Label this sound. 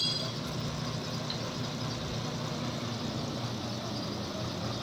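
drilling rig engine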